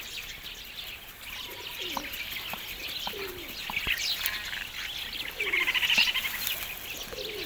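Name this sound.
pigeon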